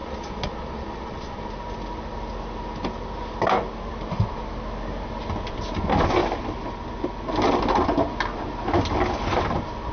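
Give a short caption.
Kitchen prep handling noise.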